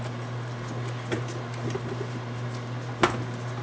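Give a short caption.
KitchenAid stand mixers running, their motors whirring steadily while mixing bagel dough.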